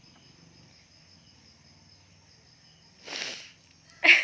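Insects chirring steadily and faintly at a high pitch. Near the end a woman who has been crying gives two sharp breaths, a sniff and then a louder short breathy laugh.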